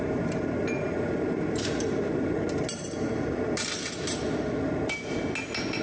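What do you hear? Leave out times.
Blacksmith's hand hammer striking hot steel on an anvil while forging a pair of split calipers.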